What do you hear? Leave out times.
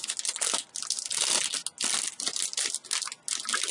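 Clear plastic bag crinkling in repeated bursts as it is handled and pulled open.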